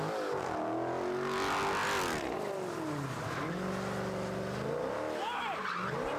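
Dodge Challenger SRT's V8 revving up and down as the car spins donuts, its rear tyres squealing on the asphalt. The tyre squeal is loudest about one and a half to two and a half seconds in.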